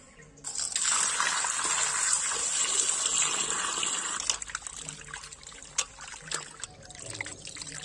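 Water poured in a steady stream into a steel basin of dressed quail, starting about half a second in and lasting about four seconds. Then comes quieter splashing and dripping as the birds are washed by hand.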